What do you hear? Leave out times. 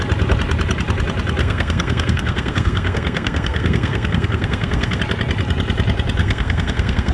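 Kubota RT140 single-cylinder diesel engine running steadily with a rapid knocking beat, working the tractor through a muddy field.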